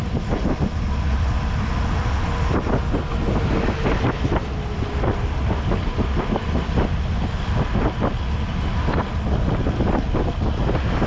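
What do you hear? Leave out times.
Heavy wind buffeting on the microphone of a moving bicycle, a steady low rumble.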